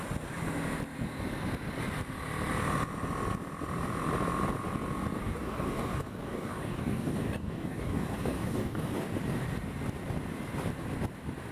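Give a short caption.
BMW G 310 GS single-cylinder engine running at steady road speed, heard under heavy wind rush on the microphone.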